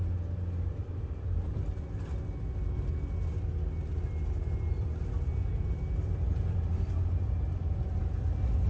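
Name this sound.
bus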